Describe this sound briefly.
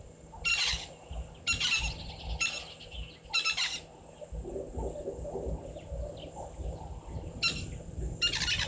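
Wild birds calling in the bushveld, with harsh, squawking calls.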